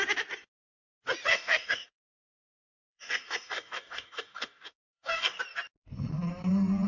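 A kitten crying in four bursts of shrill, rapidly pulsing squeals, its mouth wide open. Near the end comes one long, low snoring breath from a cat asleep on its back.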